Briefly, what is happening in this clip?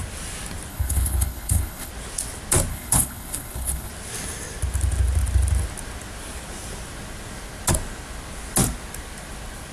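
Computer keyboard being typed on: scattered single keystrokes and several short runs of quick key presses, with low dull knocks under some of the runs.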